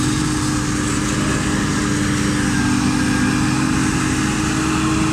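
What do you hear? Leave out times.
Forage harvester chopping maize with a tractor and trailer running alongside: a loud, steady engine drone with a constant hum.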